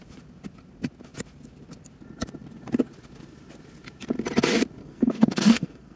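Handling noises at a small 12 V water pump as its plastic quick-release hose fittings are unclipped: scattered light clicks, then a few short scraping rustles about halfway through and again near the end.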